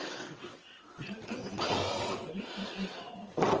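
Handling noise of a flexible plastic hose being worked into position, with irregular rustling and scraping and a sharp knock near the end.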